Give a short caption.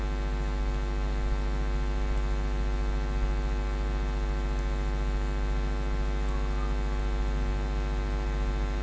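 Steady electrical mains hum, a low buzz with a ladder of evenly spaced overtones, unchanging throughout.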